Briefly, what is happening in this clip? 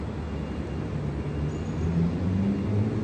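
Steady urban background noise.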